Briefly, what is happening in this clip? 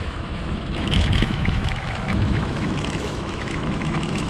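Riding noise from a Giant mountain bike on a dirt and gravel road: knobby tyres crunching over loose stones, with wind rushing over the microphone.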